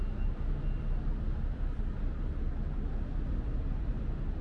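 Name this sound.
reversing alarm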